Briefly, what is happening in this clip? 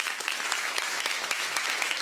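Audience applauding: many hands clapping at once, a dense, steady clatter of claps.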